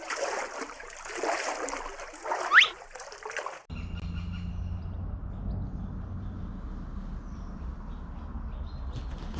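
A loud rushing sound with a quick rising sweep about two and a half seconds in, then an abrupt cut to steady river ambience: running water over a low, constant rumble.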